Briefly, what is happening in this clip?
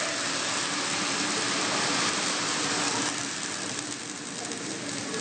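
Flux-cored arc welding on carbon steel plate.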